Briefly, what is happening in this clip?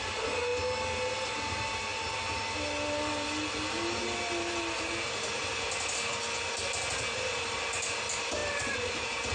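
Electric hand mixer running steadily as it beats thin kefir blini batter in a bowl.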